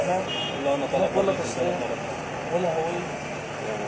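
Men talking in conversation: speech only, over a steady background hum.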